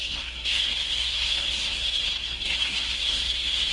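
Kitchen sink faucet running a stream of hot water into a plastic spray bottle, filling it. The steady hiss dips briefly twice.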